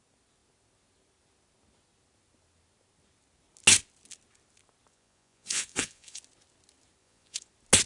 Sound effects > Other
Water Melon Stabs and impacts
Foley of a water melon being stabbed and hit with a kitchen knife. Goes well with some reverb.